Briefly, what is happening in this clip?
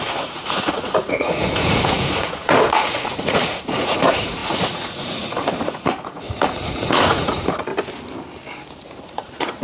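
Plastic packaging bag crinkling and rustling as a machine is pulled out of it and unwrapped, with scattered sharp knocks.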